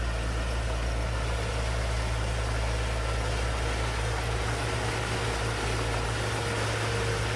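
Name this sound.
bulldozer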